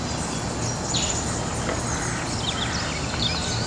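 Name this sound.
birdsong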